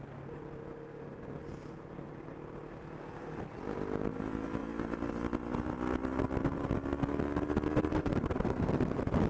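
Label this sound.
motorcycle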